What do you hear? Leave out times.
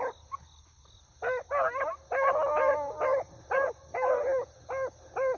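A pack of beagles baying while running a rabbit's trail.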